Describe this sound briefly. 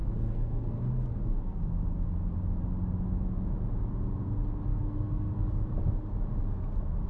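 In-cabin sound of an Opel Insignia's 2.0 CDTI four-cylinder diesel at motorway speed.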